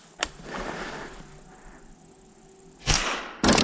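A single sharp gunshot from a small-calibre hunting gun about three seconds in, with a short ringing tail, after a stretch of near-quiet with one faint click about half a second in.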